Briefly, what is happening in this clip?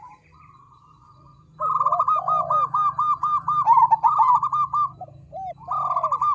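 Crossbred perkutut (zebra dove) singing: rapid, bubbling trilled coos repeated phrase after phrase in bouts.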